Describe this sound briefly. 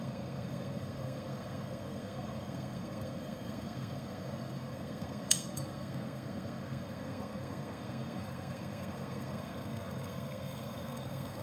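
A pot of ramyun broth simmering on the stove, with a steady low hum. A few faint clinks come through.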